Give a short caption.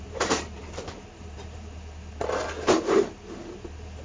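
A 2003 Chevy 2500HD pickup's 6.0-litre V8 idling steadily.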